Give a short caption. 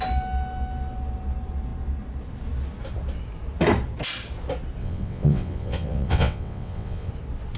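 Two single chime dings from the cab of an NS ICM (Koploper) electric train.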